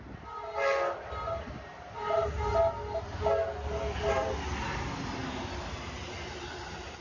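An Amtrak GE P42DC diesel locomotive's multi-chime air horn sounds about half a dozen short, rhythmic blasts in quick succession, as a horn show. Then comes the low diesel rumble and rolling-stock noise of the passenger train passing close by, which eases off near the end.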